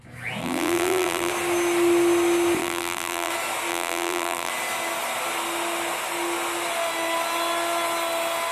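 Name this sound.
router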